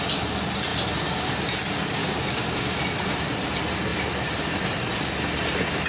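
Pakistan Railways passenger train's coaches running along the track: steady wheel-on-rail noise, with light clicks about two seconds in and again near the end.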